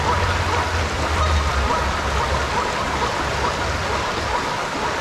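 Steady rush of a trout stream's running water, with a low rumble under it that fades out about three seconds in.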